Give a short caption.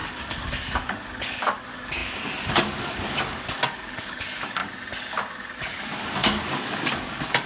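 Automatic brick force wire mesh welding machine running: its pneumatic welding heads clack again and again, irregularly, over a steady machine hum.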